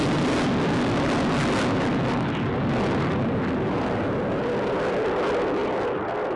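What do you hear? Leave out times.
Jet noise from a Eurofighter Typhoon FGR4's twin EJ200 turbofans at high power, with reheat lit, as it manoeuvres overhead.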